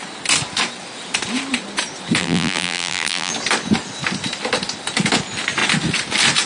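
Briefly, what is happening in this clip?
Vinyl car-wrap film crackling and rustling in irregular bursts as it is handled, stretched and pressed onto a car door by hand.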